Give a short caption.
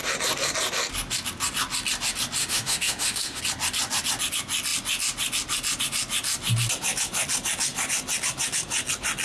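Sandpaper rubbed against a steel pincer jaw by hand, in quick, even back-and-forth strokes.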